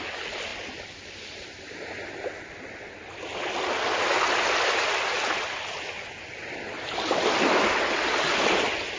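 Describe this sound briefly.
Small, gentle waves washing up onto a sandy beach, each one swelling and fading away, about eight in half a minute.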